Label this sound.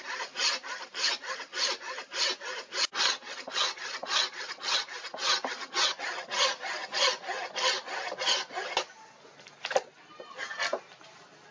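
hand saw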